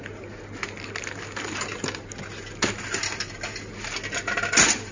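Aluminium foil crinkling and raw chicken skin squishing as hands rub seasoning into a whole raw chicken, in irregular crackles that grow louder near the end.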